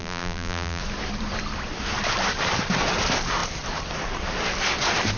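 Wind on the microphone with a steady low rumble, small waves lapping at the shore, and irregular scuffing steps on sand that come thickest about two seconds in and again near the end.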